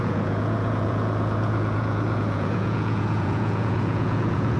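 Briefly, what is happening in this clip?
Ford 8240 tractor's diesel engine running at a steady idle.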